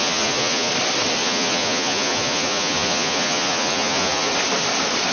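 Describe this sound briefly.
Waterfall rushing steadily: water pouring over rock into a pool, a constant even roar of falling water.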